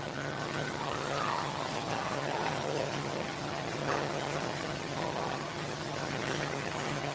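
Water running steadily down a gem-mining sluice flume, a constant rushing noise, with a wooden screening box being worked in the stream.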